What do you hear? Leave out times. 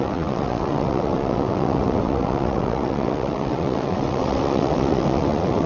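Ocean surf breaking on a sandy beach and washing up the shore: a continuous rush that swells and eases with each set of waves.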